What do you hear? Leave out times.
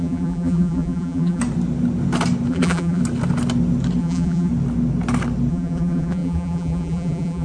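Supermarket aisle background: a steady low hum.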